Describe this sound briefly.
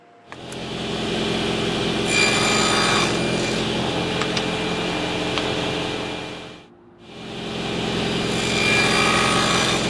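Table saw running and ripping maple into thin strips.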